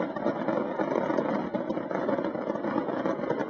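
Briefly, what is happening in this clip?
Dense barrage of aerial fireworks shells bursting one on another, the reports running together into a continuous din with fine crackling throughout.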